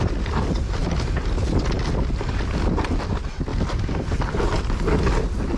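Wind buffeting the microphone over the rumble of a mountain bike's tyres on a dirt singletrack descent, with frequent small knocks and rattles from the bike over roots and bumps.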